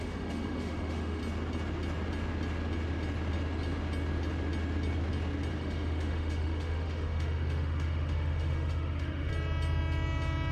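Freight train rolling past: a steady low rumble with several held tones above it, slowly growing louder.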